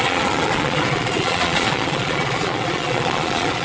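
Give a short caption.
Single-cylinder diesel engine running steadily under load, driving a homemade table circular saw as it rips lengthwise through a teak log. The blade's rough cutting noise comes and goes as the log is fed through.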